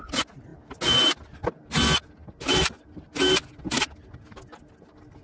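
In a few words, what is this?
impact driver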